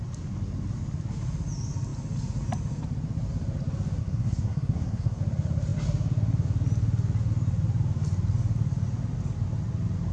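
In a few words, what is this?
engine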